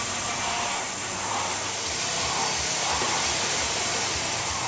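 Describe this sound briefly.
Concept2 rowing machine's air-resistance flywheel whooshing steadily under hard rowing, with a soft pulse on each stroke.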